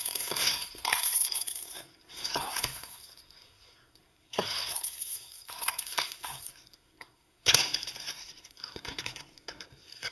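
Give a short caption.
Intermittent cardboard rustling, scraping and clicking as a Netherland dwarf rabbit nibbles and pushes at a cardboard tube and a cardboard box, in irregular bursts with short pauses.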